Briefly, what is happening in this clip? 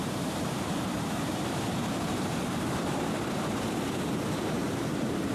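Heavy surf breaking continuously on the beach and washing against the hull of a stranded wooden fishing boat.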